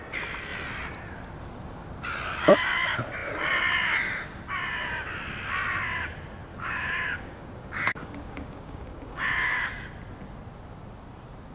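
Crows cawing: a run of about seven harsh caws, some in quick pairs, between about two and ten seconds in. A single sharp click comes partway through.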